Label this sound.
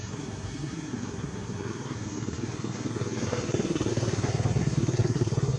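vehicle engine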